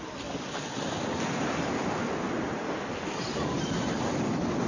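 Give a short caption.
Small waves breaking and washing up a sandy beach.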